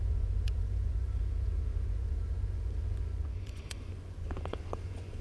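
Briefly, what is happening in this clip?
Steady low rumble of wind buffeting the microphone.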